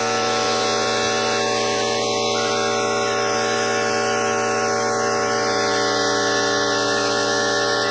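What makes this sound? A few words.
electrical hum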